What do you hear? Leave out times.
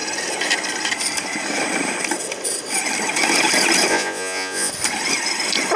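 Absima Sherpa RC rock crawler's electric drivetrain running faintly and steadily as it crawls up a rocky slope.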